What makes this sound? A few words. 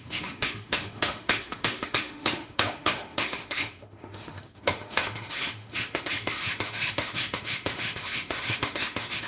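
spoon and saucepan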